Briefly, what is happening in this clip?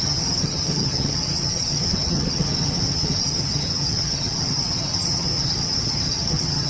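A chorus of night insects, heard as one steady, unbroken high-pitched trill, with faint scattered ticks above it.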